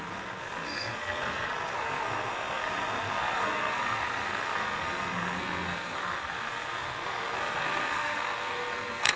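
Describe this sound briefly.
Steady road traffic noise, a continuous rushing from passing vehicles.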